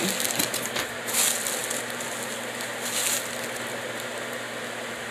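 Clear plastic bag crinkling in a few short bursts as a wig is pulled out of it, settling after about three and a half seconds into a steady faint hiss.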